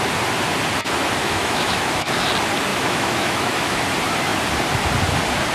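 Steady rushing hiss of the waterfall, water spilling over limestone ledges. The sound briefly drops out twice.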